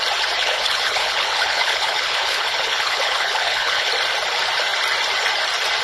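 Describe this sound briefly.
Waterfall: the steady rush of falling water, an even hiss with little deep rumble and no breaks or changes.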